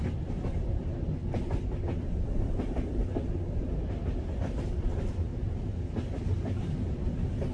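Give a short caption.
Train running along the track: a steady low noise with the clickety-clack of wheels over the rail joints.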